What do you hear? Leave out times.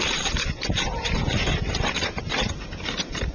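Dog digging and pawing at an orange plastic ball in crusty snow, with its nose in the snow: an irregular run of crunches and scrapes.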